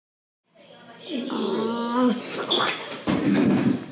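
Animal-like vocal sounds, a creature voice for the 'dark creature' card. After about a second of silence comes a drawn-out call that bends in pitch, then harsh, breathy bursts, loudest near the end.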